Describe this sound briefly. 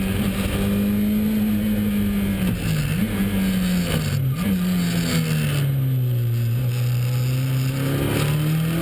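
Ford RS200 Evo's turbocharged four-cylinder engine pulling hard, heard from inside the cabin. The revs climb and drop over and over as the car is driven fast through the stage.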